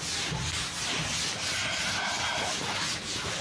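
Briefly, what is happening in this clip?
A cloth duster rubbing chalk off a blackboard in repeated wiping strokes.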